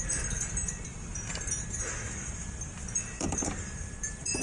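Small metal parts clinking and jingling, with a sharp clink a little past three seconds in and another near the end.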